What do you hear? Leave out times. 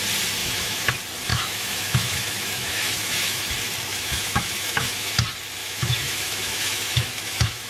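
Fried rice with egg and peas sizzling in a hot wok while a wooden spatula stirs and turns it, with frequent dull knocks of the spatula against the pan.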